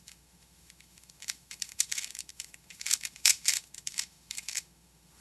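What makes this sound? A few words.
Rubik's cube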